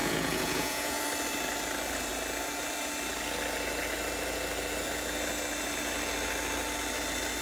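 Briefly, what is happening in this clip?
LILPARTNER 450 W electric hand mixer running steadily with a motor whine, its stainless steel beaters whisking batter in a bowl.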